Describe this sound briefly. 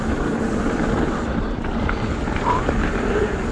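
Wind rushing over the microphone and the downhill mountain bike's knobby tyres rolling on a dirt trail at speed, with the bike rattling.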